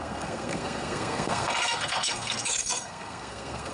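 Steel safety chain on a tow dolly rattling and clinking as it is handled: a burst of clinks lasting about a second, starting a little before halfway.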